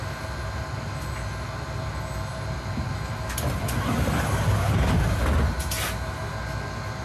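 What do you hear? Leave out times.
Inside a Mercedes-Benz Citaro C2 G articulated city bus.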